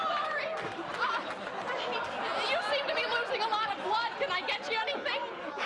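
Several voices crying out at once: a man yelling in pain and women shrieking and exclaiming over each other, with no clear words.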